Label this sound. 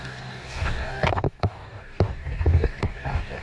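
water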